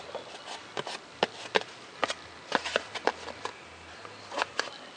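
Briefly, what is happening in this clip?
Scattered small clicks and crackles from a cut piece of paper-faced foam board being handled, taped across a scored line and bent along the score.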